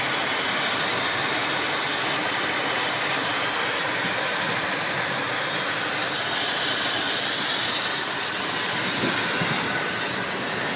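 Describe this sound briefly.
Car engine running, heard close up under the hood.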